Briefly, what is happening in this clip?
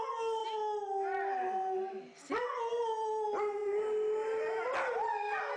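A pack of Alaskan malamutes and huskies howling together in a 'woo-woo' singing chorus.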